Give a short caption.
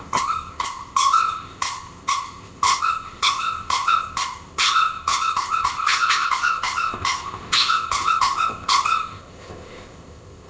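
A squeaky toy squeezed rapidly again and again in runs of quick, high squeaks with short breaks between them.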